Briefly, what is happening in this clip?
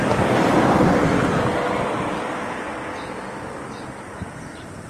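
A passing vehicle.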